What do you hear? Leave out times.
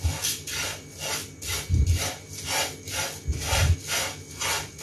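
Wooden spatula scraping and stirring dry red flattened rice (poha) in a nonstick frying pan as it dry-roasts.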